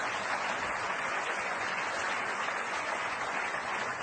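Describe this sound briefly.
Audience applauding steadily after a punchline: dense, even clapping from a large crowd.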